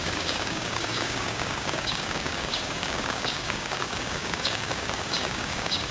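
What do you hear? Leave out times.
Steady rain falling, an even hiss throughout.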